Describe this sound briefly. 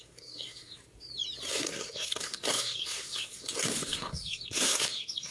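Tissue paper and newspaper packing crinkling and rustling as a parcel is unwrapped, in several louder bursts.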